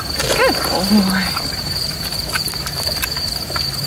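A horse chewing a food reward, heard as faint, scattered crisp clicks, under a steady high-pitched whine.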